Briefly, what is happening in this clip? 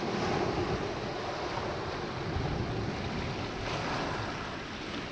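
Sea waves breaking and washing up a pebble beach, swelling and ebbing, with wind buffeting the microphone.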